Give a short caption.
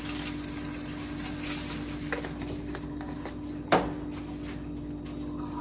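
Kitchen handling noises while a whole catfish is seasoned: light rustling and small clicks.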